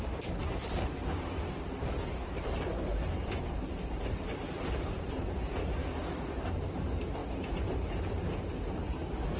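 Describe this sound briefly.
Open electric tramcar of the Sintra tramway running along its track, a steady rumble of wheels on rail with short high wheel squeaks and clicks.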